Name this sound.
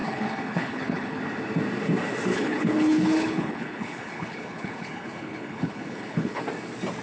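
passenger train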